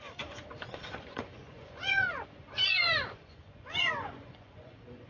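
Tiny kitten meowing three times, each call rising then falling in pitch, the middle one the loudest, with a fourth call starting at the very end. A few light clicks come before the first meow.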